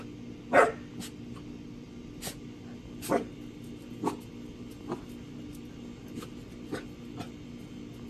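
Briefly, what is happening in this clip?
Great Dane puppies barking in short, scattered yaps, about nine in all.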